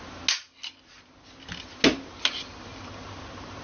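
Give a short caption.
Ruger 22/45 Lite pistol dry-fired: a single sharp metallic click as the trigger breaks and the hammer falls under the pull of a trigger gauge, at about three and a quarter pounds on its polished sear and trigger bar.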